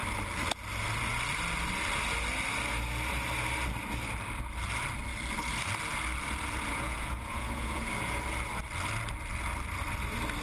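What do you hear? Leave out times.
Demolition derby car's engine running hard through open exhaust stacks that come straight up through the hood, revving up and down as the car maneuvers. A few sharp knocks cut through it.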